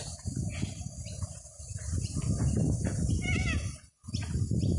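Birds chirping and calling in the trees, many short high chirps and a warbling call, over a low uneven rumble. The sound cuts out briefly about three and a half seconds in.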